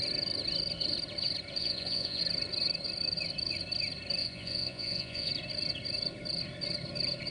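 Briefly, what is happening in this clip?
Crickets chirping: a steady, high, evenly pulsing trill.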